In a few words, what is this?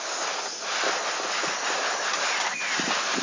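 spray gun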